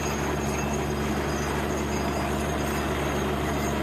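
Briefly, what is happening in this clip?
Borewell drilling rig running steadily under load: a loud, unbroken engine and compressor drone with a constant rushing noise as the air blast carries grey slurry and cuttings out of the hole.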